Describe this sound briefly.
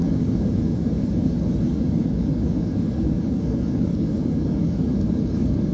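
Steady low cabin rumble of a Boeing 737-800 rolling out on a wet runway after touchdown, with its CFM56 engines and wheels heard from inside the cabin.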